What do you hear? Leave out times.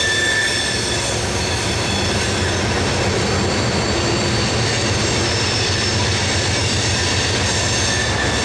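Loaded coal hopper cars rolling by, their steel wheels squealing in thin high tones and clacking over rail joints.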